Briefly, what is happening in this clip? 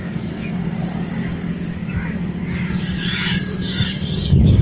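Birds calling in the background, including crow-like caws, over a steady low hum.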